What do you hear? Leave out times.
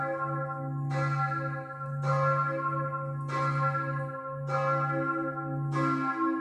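The bells of St. Emmeram's Cathedral ringing together in a continuous peal for the six o'clock evening ringing. A deep bell hums beneath higher bells.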